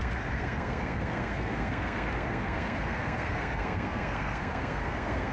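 Steady rush of wind over the microphone and low rumble of riding a bicycle along a paved path.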